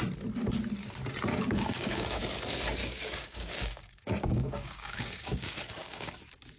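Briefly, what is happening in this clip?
Clear plastic wrapping crinkling and crackling in irregular bursts as it is pulled and peeled off a stretched canvas by hand.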